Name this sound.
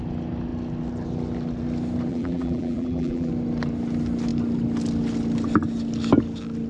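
boat engine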